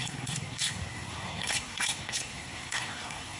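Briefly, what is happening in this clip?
Metal spatula and spoon stirring a thick mixture in a steel wok over a wood fire.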